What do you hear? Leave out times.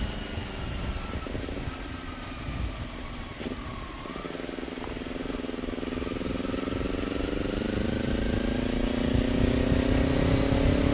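Kawasaki Ninja motorcycle engine through an Akrapovic slip-on exhaust while riding.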